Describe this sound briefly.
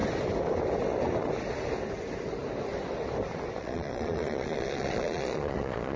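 Wind buffeting the microphone over the wash of waves on a sand-and-pebble lakeshore.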